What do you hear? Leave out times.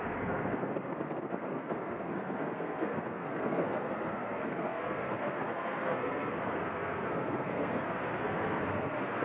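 Air France Boeing 787-9's GEnx turbofan engines running as the airliner rolls along the runway: a steady jet noise without breaks.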